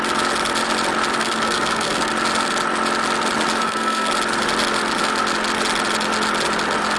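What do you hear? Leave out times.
Vehicle engine running steadily while driving, with road and wind noise and a constant high tone.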